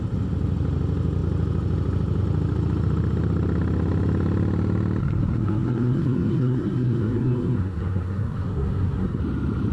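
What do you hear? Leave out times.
Harley-Davidson V-twin motorcycle engine running under way, its pitch rising and falling with the throttle.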